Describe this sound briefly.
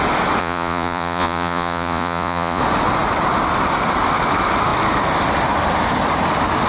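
City street traffic: a steady hum of cars on a wet road.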